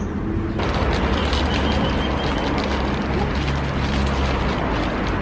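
Steady outdoor background noise: a rushing haze with a low rumble, stepping up louder and brighter about half a second in.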